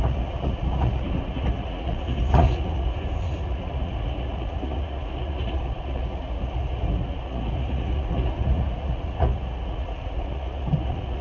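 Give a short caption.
Passenger train running at speed, heard from inside the carriage: a steady low rumble of wheels on rail with scattered clicks and knocks.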